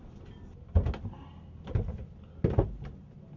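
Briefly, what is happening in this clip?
Footsteps going down wooden stairs.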